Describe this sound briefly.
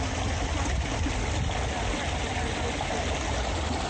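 Water running steadily through a small stone channel and over a low lip into a garden pond, a continuous trickling rush.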